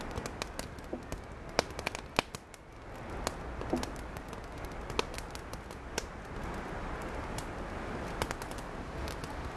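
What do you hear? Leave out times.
A knife working a thin wooden strip, giving many small sharp clicks and cracks of the blade in the wood.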